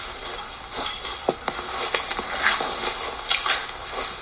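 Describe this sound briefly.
Close-up chewing of crunchy Cap'n Crunch cereal: irregular crunches and clicks.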